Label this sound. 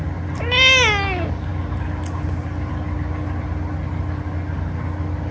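cat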